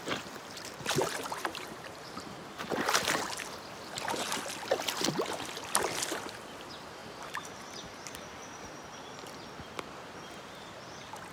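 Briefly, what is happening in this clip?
Water splashing in irregular bursts as a large hooked rainbow trout thrashes at the surface, over the steady rush of river current.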